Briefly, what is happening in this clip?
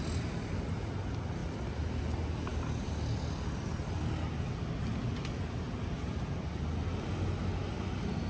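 Steady city street ambience of road traffic running past, with a few passing vehicles swelling and fading.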